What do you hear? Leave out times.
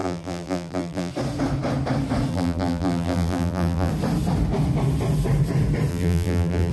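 Arcade & Attica No. 18, a 2-8-0 steam locomotive, chuffing in a quick, even beat as it works its train past.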